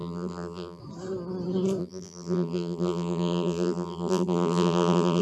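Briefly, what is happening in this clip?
A bee buzzing at close range.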